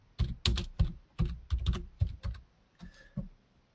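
Typing on a computer keyboard: a quick run of about a dozen keystrokes, ending a few seconds in.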